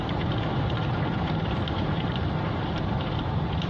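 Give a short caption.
Steady rain.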